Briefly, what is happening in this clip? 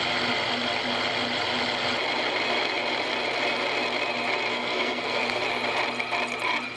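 Metal lathe drilling: a large twist drill cuts into the spinning workpiece, a steady machine sound with a pulsing hum.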